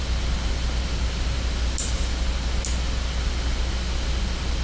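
Two sharp computer mouse clicks a little under a second apart, about two seconds in, over a faint steady low hum.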